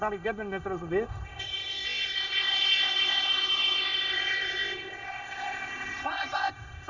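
A vehicle horn sounds one long, steady blast of about three seconds that cuts off sharply, between a man's speech and shouting voices.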